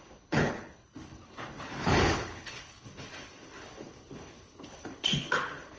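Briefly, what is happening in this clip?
Hard plastic clunks, clicks and knocks of Milwaukee Packout cases and vacuum parts being opened, handled and latched, coming irregularly.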